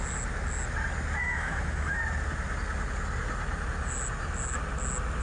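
Rural outdoor ambience: a steady low rumble with short high-pitched chirps repeating about twice a second, two near the start and four near the end.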